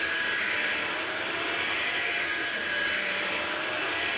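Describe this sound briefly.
Hoover Linx cordless stick vacuum running over carpet with its motorized brush roll on. It makes a steady high motor whine, with a fainter lower tone that wavers slightly as it is pushed back and forth.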